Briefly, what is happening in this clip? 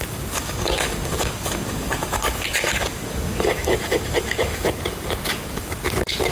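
Small metal spatula scraping and picking pressed eyeshadow out of a palette's pans, crumbling the powder: faint, irregular scratches and ticks.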